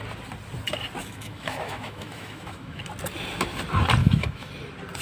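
Handling noises from unpacking on a bed: soft rustles and light clicks as a plastic headset and its packaging are moved about. There is one dull thump about four seconds in.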